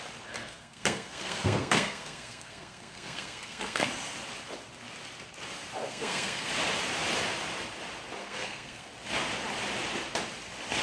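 Large sheets of clear plastic packaging and stretch wrap crinkling and rustling as they are pulled off a crate and bunched up, with a few sudden knocks.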